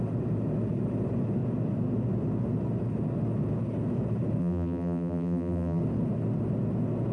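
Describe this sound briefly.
Steady drone of a Pilatus PC-12's single Pratt & Whitney PT6A turboprop engine and propeller in cruise or descent, heard from inside the cabin, with a strong low hum under a rush of air.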